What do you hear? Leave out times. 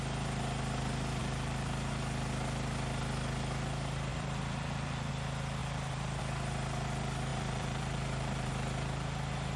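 Small gas engine of a Woodland Mills HM126 bandsaw sawmill running steadily at full throttle as the band blade cuts slowly through a cedar log. The blade is dull, which slows the cut.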